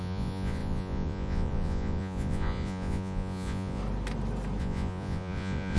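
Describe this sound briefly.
Steady low background hum.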